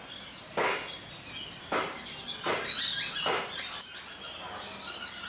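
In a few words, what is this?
birds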